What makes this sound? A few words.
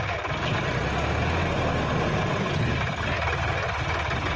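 tractor engine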